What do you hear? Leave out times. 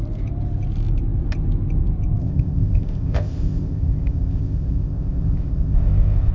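Nissan Note hatchback driving, heard from inside the cabin.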